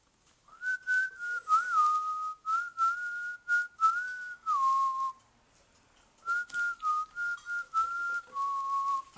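A person whistling a short tune in two phrases, the notes sliding from pitch to pitch, each phrase ending on a lower held note. There is a pause of about a second between the phrases.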